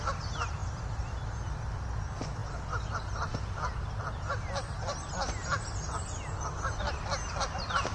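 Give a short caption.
Canada geese honking repeatedly during a fight between two ganders over a mate. Small birds chirp in the background with quick falling notes.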